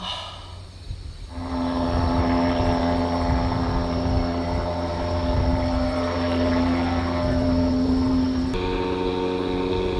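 A motor droning steadily, starting about one and a half seconds in, with a low rumble under it; its pitch jumps to a new setting about eight and a half seconds in.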